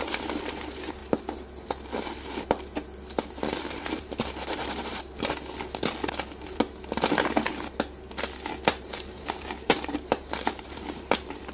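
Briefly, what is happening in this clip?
Chalk blocks being crushed and crumbled by hand close to the microphone: dense, irregular crackling and crunching with frequent sharp snaps, over a steady low hum.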